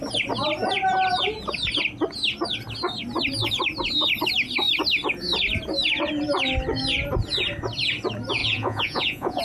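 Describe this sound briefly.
A flock of chickens with chicks.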